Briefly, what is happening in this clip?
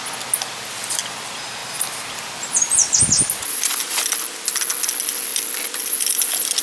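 Hand-lever grease gun being worked on the grease fittings of an old hay rake: scattered light metallic clicks and rattles.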